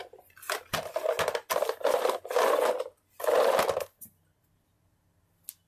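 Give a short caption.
Hands handling a plastic toy car and stuffed toys.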